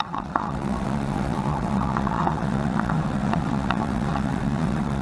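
Automatic bowling pinsetter machinery running steadily: a continuous low mechanical drone with scattered light clicks and knocks, and a sharp click right at the start.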